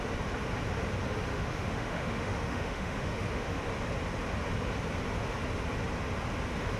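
Kivach waterfall rushing steadily, a dense even roar of water pouring over rock. It breaks off for an instant just after the start.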